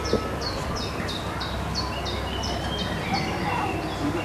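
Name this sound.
animal calls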